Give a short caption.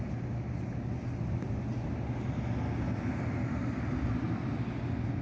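Steady outdoor traffic noise: an even hiss over a constant low hum, with no distinct events.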